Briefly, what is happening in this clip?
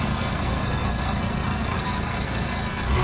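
A boat engine running steadily, heard from aboard the moving boat, over the rush of water along the hull.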